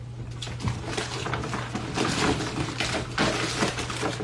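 Glossy plastic bag rustling and crinkling as hands rummage through it, in irregular crackles with a sharper one about three and a half seconds in.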